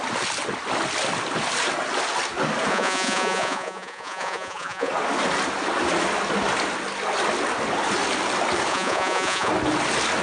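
A runner's feet splashing and sloshing through shallow water on a flooded path, stride after stride, with a brief lull around the middle.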